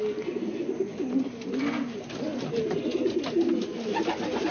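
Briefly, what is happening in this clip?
Several racing homer pigeons cooing, their low warbling coos overlapping.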